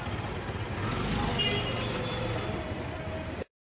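City street traffic: engines running with a steady rumble, voices mixed in, and a brief high-pitched tone about one and a half seconds in; the sound cuts off suddenly near the end.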